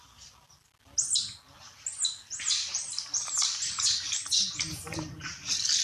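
Newborn macaque crying: a rapid run of high, arching squeals, several a second, starting about half a second in.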